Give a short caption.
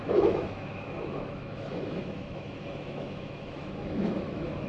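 Tram running along its line: a steady rail rumble with a faint electric whine that slowly shifts in pitch, broken by irregular knocks and clunks from the wheels on the track.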